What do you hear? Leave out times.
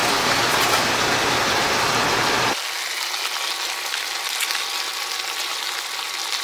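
Duck meat frying in a pan, sizzling, with stirring.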